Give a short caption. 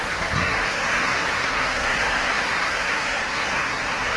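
Shallow river rushing steadily over riffles and small rapids.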